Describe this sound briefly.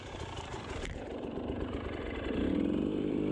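KTM 300 XC-W's 300 cc two-stroke single revving in repeated bursts on a steep, rocky climb, the pitch rising and falling with the throttle.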